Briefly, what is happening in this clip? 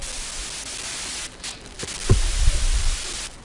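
Steady hiss of static on a Skype call line, dropping out in several short gaps.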